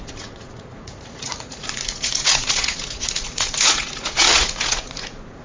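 Foil trading-card pack crinkling as it is pulled and torn open by hand, a run of crackles with the loudest one near the end.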